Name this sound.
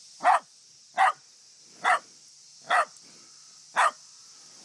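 dog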